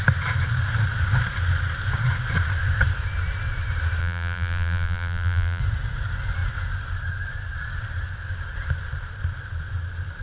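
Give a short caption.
Wind rumbling over a GoPro camera's microphone during a ski run.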